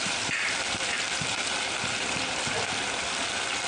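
Boiled country chicken pieces frying in oil in a pot, with a steady sizzle. A brief louder crackle comes about half a second in.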